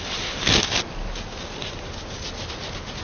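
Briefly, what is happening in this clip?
Red fox's paws crunching on snow as it walks, a few irregular soft crunches.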